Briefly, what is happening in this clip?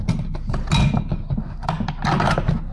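Plastic outlet extension box being pressed and fitted onto its base over a wall receptacle: a run of sharp plastic clicks and knocks.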